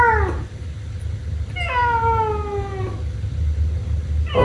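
British shorthair kitten meowing three times, each meow falling in pitch and the middle one longest: crying to be let in through the bathroom door.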